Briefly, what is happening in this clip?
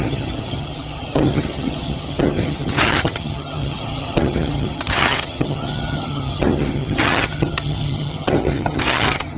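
Fireworks firing from the ground.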